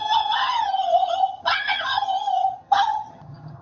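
A dog whining in long, wavering, high-pitched cries: one long cry, a second about one and a half seconds in, and a short one near three seconds. A steady low hum follows near the end.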